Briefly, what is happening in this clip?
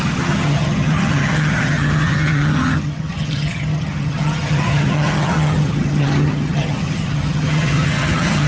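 Motocross bikes racing past on a dirt track, engines revving up and falling back again and again as the riders work through the gears.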